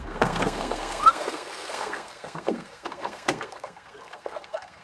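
A splash as a person drops off a kayak into shallow water, with a brief high rising squeal about a second in. Water sloshes and splashes afterwards as she moves about in it.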